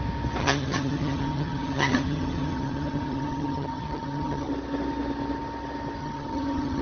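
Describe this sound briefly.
Grapple truck running with a steady hydraulic hum as the grapple is worked.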